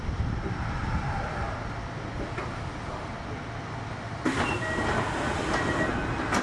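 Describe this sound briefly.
Kintetsu 1021-series electric train with Hitachi GTO-VVVF traction inverters braking.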